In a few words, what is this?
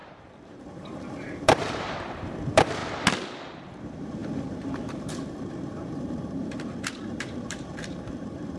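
gunshots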